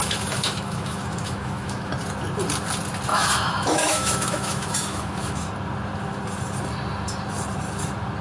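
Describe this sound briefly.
Kitchen bowls and utensils being handled: a few scattered clinks and knocks.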